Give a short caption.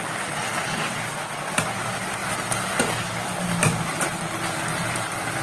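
Chicken pieces sizzling in adobo sauce in a nonstick pot as metal tongs turn them, with scattered sharp clicks of the tongs against the pot over a low steady hum.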